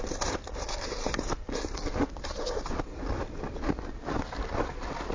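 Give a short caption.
Close-miked crunching of shaved ice as it is bitten and chewed, mixed with gloved hands scraping and pressing the ice in a glass dish. A continuous run of crackles and crunches, with no pause.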